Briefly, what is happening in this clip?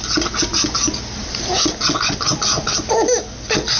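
Baby laughing in a string of short bursts.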